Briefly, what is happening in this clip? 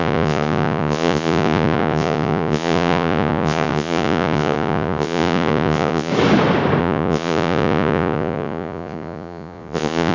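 Aerial fireworks display: a rapid, dense run of shell bursts, bang after bang with echoing rumble between them.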